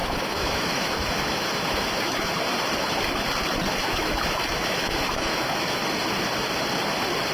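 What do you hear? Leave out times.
Steady rushing of a rocky mountain stream and its small cascades, with a few sharp splashes of stones thrown into the water scattered through.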